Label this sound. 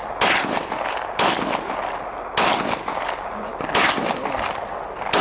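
rifle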